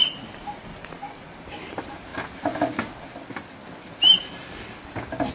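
Goats shuffling and stepping about on dry, stony ground, with scattered soft hoof taps and knocks. A short, high chirp sounds twice, just after the start and about four seconds in; these are the loudest sounds.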